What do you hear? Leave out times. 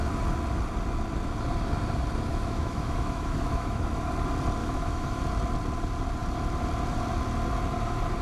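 Royal Enfield Himalayan's single-cylinder engine running steadily at highway cruising speed in a high gear, with wind rushing over the microphone.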